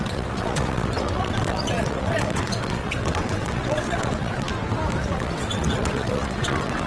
Play basketball, Aircraft flying through, Rode NT4+Zoom H4n